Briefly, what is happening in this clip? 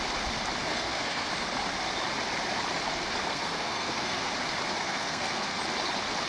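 River water running steadily, a constant even rush of flowing water.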